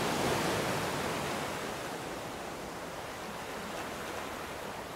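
Sea waves washing on a shore: a steady rushing hiss that swells in the first second and then slowly dies back.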